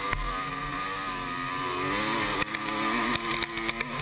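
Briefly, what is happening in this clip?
Dirt bike engine ridden hard on a motocross track, its pitch rising and falling as the rider opens and closes the throttle through the gears, heard from a camera mounted on the bike.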